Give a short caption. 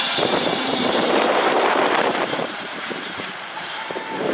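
A 2004 Pierce Saber fire engine drives past.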